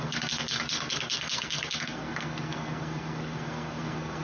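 Aerosol spray-primer can being shaken, its mixing ball rattling fast, about eight rattles a second for a little under two seconds. A steady hum from a box exhaust fan runs underneath.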